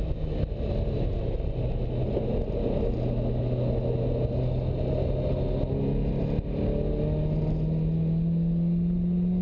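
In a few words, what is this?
car engine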